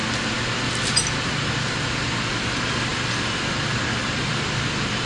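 A motor running steadily, a constant low hum under an even hiss, with no change in speed.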